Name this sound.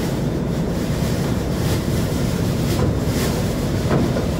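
kitchen handling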